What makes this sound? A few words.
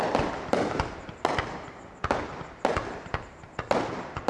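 fireworks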